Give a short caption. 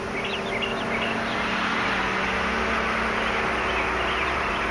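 Three-day-old American robin nestlings begging for food with rapid, thin, high peeps in clusters.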